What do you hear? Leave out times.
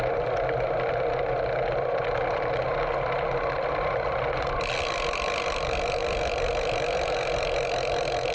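Steady wind rush and tyre-on-road noise picked up by a GoPro on a moving bicycle's stem.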